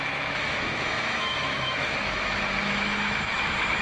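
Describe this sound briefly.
Steady traffic and tyre noise on a wet city street.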